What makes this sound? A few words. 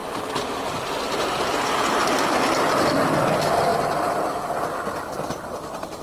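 miniature train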